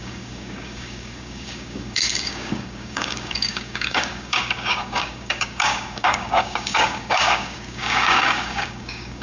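Small plastic toys clicking and knocking against each other and a hard floor as a baby handles them: irregular sharp taps and clatters starting about two seconds in, with a short scratchy rustle near the end.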